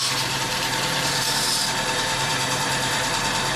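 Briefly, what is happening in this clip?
Benchtop bandsaw switched on and running with a steady hum.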